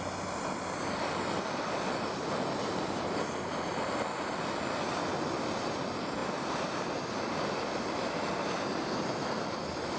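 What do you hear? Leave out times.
Handheld gas torch flame burning with a steady rush, heating a steel fuel tank so that solder will flow over small patches covering pinhole leaks.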